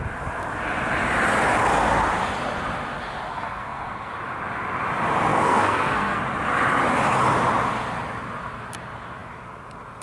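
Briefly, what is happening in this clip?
Claas Lexion 7500 Terra-Trac combine harvester working through standing barley: a steady mechanical rush.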